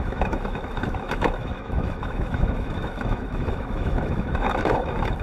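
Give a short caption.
Cyclocross bike riding over bumpy grass and dirt, heard from a camera on the seat stay: a steady rumble of tyres and rattling drivetrain with occasional sharp knocks over bumps.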